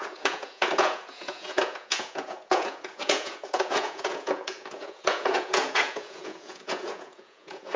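Scissors cutting through the side of a plastic orange juice jug: a string of irregular crunching snips and scrapes.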